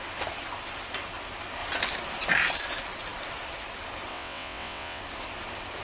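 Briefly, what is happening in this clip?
Scuba regulator, hoses and fittings being handled and fitted to a tank: scattered sharp clicks and knocks.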